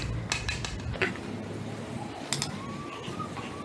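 A few light clicks and taps from handling a makeup brush and a pressed-powder compact, most of them in the first second and one more about two and a half seconds in. A faint, thin, wavering tone comes in during the last second and a half.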